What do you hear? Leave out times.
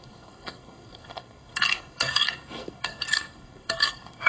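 Metal spoon clinking and scraping against a ceramic bowl, in clusters of several quick strikes with quiet pauses between.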